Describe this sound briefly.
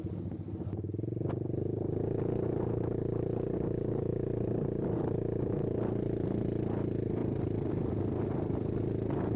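Motorcycle running at road speed, heard from on board.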